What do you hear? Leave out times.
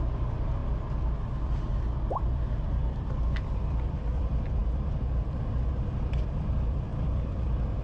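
Fishing boat's engine running steadily: a constant low drone.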